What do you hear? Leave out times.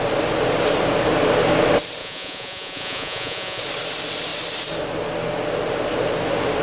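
Gravity-feed automotive spray gun hissing as it lays base coat.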